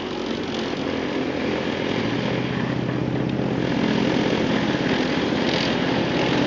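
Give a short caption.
CV90 tracked infantry fighting vehicles driving by.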